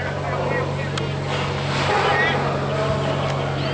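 Distant shouts and calls from players and spectators at a rugby match, with one louder shout about two seconds in, over a steady low hum.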